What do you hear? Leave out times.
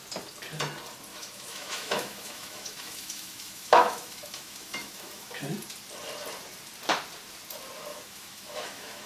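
Pancake batter sizzling steadily as it cooks in a hot pan, broken by a few sharp clicks.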